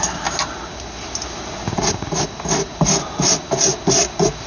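Bristle paintbrush stroking blended moss slurry onto a rough piece of bark: a run of short scratchy brush strokes, about three a second, starting about two seconds in.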